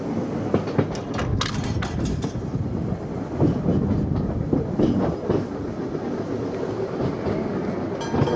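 Open-top double-deck electric tram running along its narrow-gauge track, heard from the upper deck: a steady rumble of wheels on rail, with a run of sharp clicks about one and a half seconds in. A steady hum joins near the end.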